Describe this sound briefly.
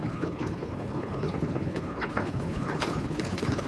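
Doosan excavator's diesel engine running steadily, heard from inside the cab, with the bucket cracking and knocking as it works through brush and debris in a wet ditch.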